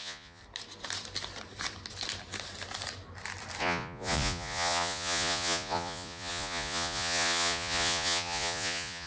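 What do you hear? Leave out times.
Cardboard box and its thin white wrapping being handled: irregular crinkling and rustling with small knocks as the flaps are opened and the syringe and its clear plastic tubing are pulled out.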